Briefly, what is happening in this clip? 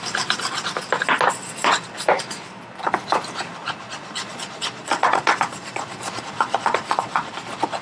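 Steel wire brush scrubbed back and forth over a bicycle saddle's metal rails to scour off surface rust.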